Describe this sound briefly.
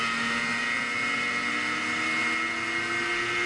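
Snowmobile engine at full throttle.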